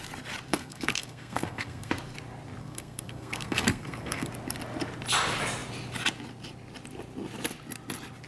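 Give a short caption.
Irregular small clicks, taps and rustles of hands handling an opened plastic inline lamp switch and its cord wires, fitting the wires into the casing.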